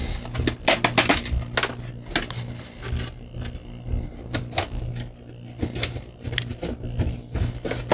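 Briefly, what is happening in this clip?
Light clicks and knocks of hand work on a plastic floppy-drive case as its bottom screws are backed out with a small screwdriver and the parts are handled.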